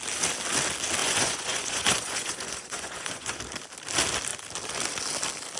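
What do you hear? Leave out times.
Plastic bread bag crinkling and rustling as it is handled and opened to take out slices.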